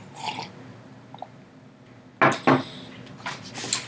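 A person sipping from a ceramic mug, a soft slurp about half a second in, followed by a few sharp knocks about two and a half seconds in.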